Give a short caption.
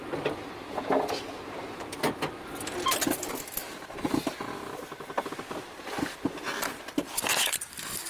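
Irregular clicks, small rattles and rustling inside a car cabin.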